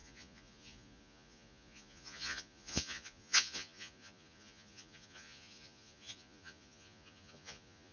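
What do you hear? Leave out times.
Sticky slime being squeezed out of a small plastic tub and pressed with the fingers: wet crackling and sharp clicks in a few short spells, with quiet between them.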